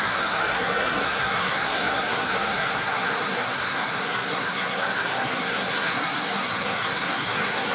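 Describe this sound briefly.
Glass jar washing line running: a steady mechanical noise from the jar conveyors and the tunnel washer, with faint high tones that come and go.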